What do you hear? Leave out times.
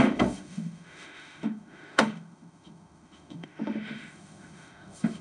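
Handling noise of a hose fitting being screwed by hand onto a parts washer's small pump outlet: scattered rubbing, scraping and light knocks.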